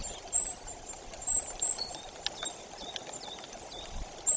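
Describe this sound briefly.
A small songbird giving high, thin, short chirps over and over, over a faint steady forest hiss.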